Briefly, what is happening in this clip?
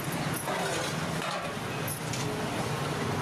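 Steel ladles clinking a few times against steel serving pots and a steel plate as rice and curry are dished out, over steady road-traffic noise.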